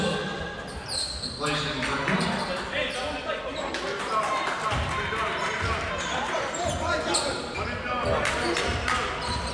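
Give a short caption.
Basketball being dribbled on a hardwood gym floor, repeated thuds echoing in a large hall, under continuous voices and calls from players and spectators.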